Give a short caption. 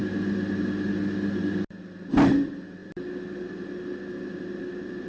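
Microwave oven running with a steady electrical hum.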